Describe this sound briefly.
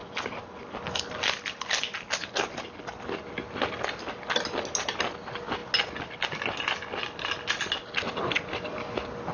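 Close-up chewing and wet mouth sounds of eating a lettuce-wrapped bite, dense clicks and smacks.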